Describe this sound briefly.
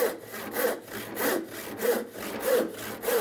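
A 7-point handsaw ripping along the grain of a board in a vise.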